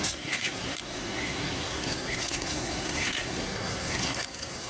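Steam 2-6-2T tank locomotive venting steam beside an idling Western Pacific diesel locomotive: a steady rumble and hiss, with a few sharp clicks scattered through it.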